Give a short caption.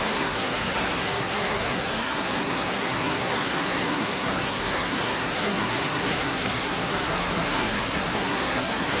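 Steady rush of falling water from a waterfall: an even wash of water noise that holds the same level throughout.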